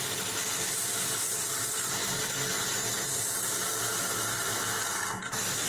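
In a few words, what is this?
belt sander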